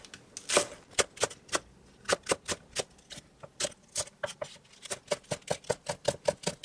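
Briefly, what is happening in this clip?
Wide-bladed kitchen knife chopping green onion and garlic on an end-grain wooden cutting board.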